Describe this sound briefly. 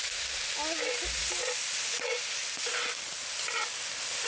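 Bacon and onions sizzling in a cast-iron Dutch oven.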